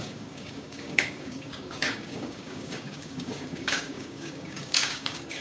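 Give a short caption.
Small dog eating dry kibble from a bowl.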